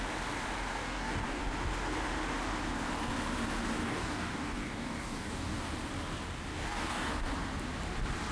ambiance traffic people on the street 001
street sounds: traffic/cars people walking by and talkinng
ambiance, ambience, ambient, atmo, atmos, atmosphere, atmospheric, background, background-sound, cars, city, field-recording, general-noise, noise, people, soundscape, steps, street, talking, traffic, voice, walking